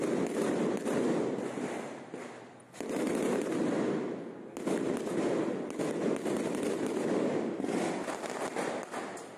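Strings of firecrackers going off in a dense, rapid crackle that lets up briefly a few times and comes back.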